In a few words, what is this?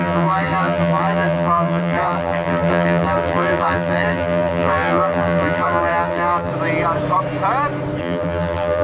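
motorboat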